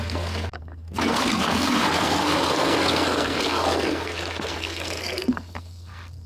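Water poured in a steady stream into a large metal stock pot that already holds some water, starting about half a second in and tailing off near the end.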